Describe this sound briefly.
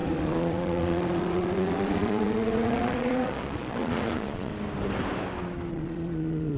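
Suzuki GSX-R 600 inline-four engine heard from on the bike.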